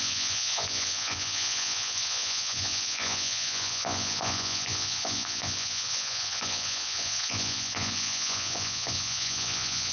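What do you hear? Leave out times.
Onion, garlic and tomato sizzling in hot oil in a metal wok, with a wooden spatula scraping and knocking against the pan in frequent short ticks as it stirs.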